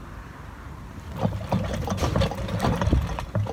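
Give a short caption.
Trampoline mat thumping and shaking under a person's feet and hands as she tumbles and lands on it.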